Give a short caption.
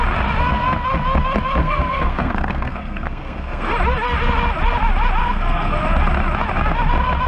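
Pro Boat Blackjack 29 RC catamaran heard onboard at full throttle: a loud rush of water against the hull with a motor whine that wavers in pitch.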